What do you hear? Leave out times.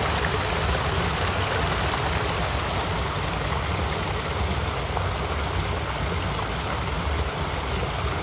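Running water, steady and unbroken, like a stream or small waterfall spilling into a pond, with a low rumble underneath.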